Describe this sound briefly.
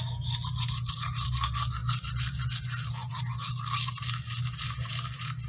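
Teeth being brushed with a toothbrush: rapid, continuous scrubbing strokes of the bristles against the teeth inside the mouth.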